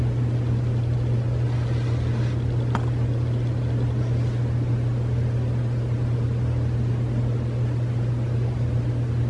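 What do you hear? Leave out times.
A steady low hum, unchanging in pitch and level, over a faint background hiss, with a couple of faint brief ticks.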